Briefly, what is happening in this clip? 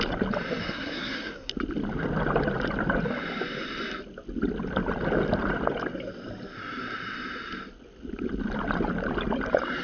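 Scuba regulator breathing underwater.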